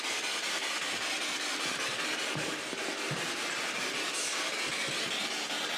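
Ghost-hunting spirit box scanning through radio stations, giving a steady hiss of radio static.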